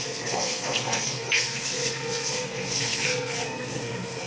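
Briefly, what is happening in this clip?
Water spraying steadily from a handheld shower head onto a wet dog's coat and the tiled floor during a bath.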